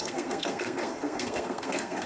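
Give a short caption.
Beko WMB81445L front-loading washing machine tumbling a wet load of clothes in its drum during the main wash of a cotton 40°C cycle: a steady, busy churning with a dense patter of small clicks and knocks.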